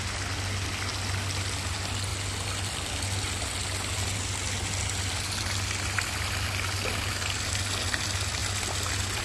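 Water trickling and splashing steadily from a small stone fountain spout into a koi pond, with a steady low hum underneath.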